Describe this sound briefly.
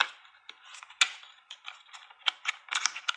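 Paper and cardboard packaging of an Apple MagSafe charger being handled: irregular rustling, scraping and small clicks as the box is opened, the folded paper tray is spread out and the cable is pulled from its paper holders, with a few brief lulls.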